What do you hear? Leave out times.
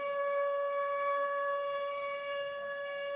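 Air-raid siren wailing.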